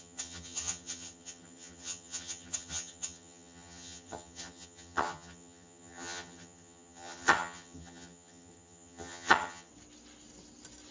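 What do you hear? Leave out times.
Chef's knife cutting potatoes and tomatoes on a wooden cutting board: irregular knocks of the blade through the vegetable onto the wood, a few of them louder. Early on, a vegetable peeler scrapes the skin off a potato.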